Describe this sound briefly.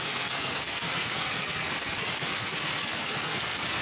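Old Kubota ND15 horizontal water-cooled single-cylinder diesel engine (15 hp) running steadily.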